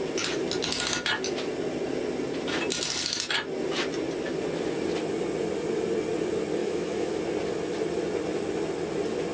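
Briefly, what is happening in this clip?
Hand hammer striking hot wrought iron on a steel anvil while an axe head is forged. It opens with a fast run of light blows.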